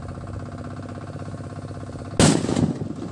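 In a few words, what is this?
firecracker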